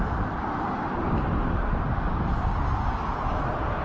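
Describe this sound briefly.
Steady road traffic noise from cars on the highway bridge alongside, a continuous rumble heaviest in the low end.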